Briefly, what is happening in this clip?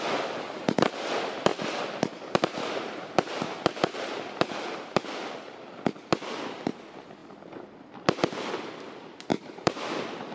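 A 45-shot consumer firework cake (Vivid Pyrotechnics' The Phoenix, 25 and 30 mm tubes) firing in sequence.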